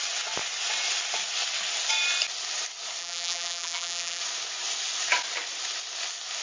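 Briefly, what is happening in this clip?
Chicken and vegetables frying in olive oil in a heavy pot, a steady sizzle, with the occasional scrape and click of a wooden spatula stirring them.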